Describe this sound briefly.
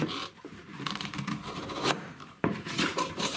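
A homemade strap wrench, a rubber timing belt in a square steel tube, being worked on plastic pipe. The belt and plastic rub and scrape, and metal knocks and clicks as parts are handled on a wooden bench, with a few pauses.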